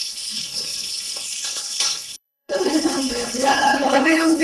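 Pork belly sizzling on a grill pan, a steady hiss that drops out briefly about halfway through. After the break, several voices come in loud over the sizzle.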